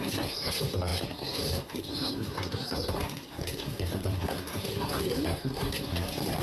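A flock of domestic pigeons cooing, with many light clicks of beaks pecking grain at a feeder.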